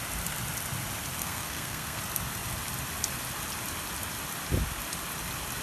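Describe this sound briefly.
Steady rain falling on wet ground and surfaces.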